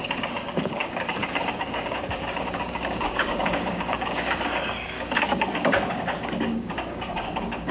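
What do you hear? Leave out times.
Computer keyboard typing: rapid, irregular clicking of keys.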